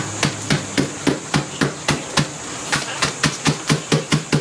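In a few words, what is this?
pounding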